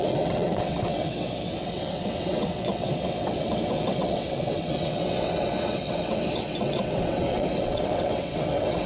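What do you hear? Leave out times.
Gas torch flame burning steadily, heating a new oil-pump drive sprocket on the crankshaft so it expands and shrink-fits into place.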